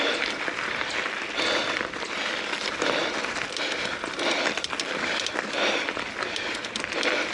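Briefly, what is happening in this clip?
Mountain bike rolling over a dirt trail: a continuous crunch and rattle of tyres and bike that swells and fades unevenly.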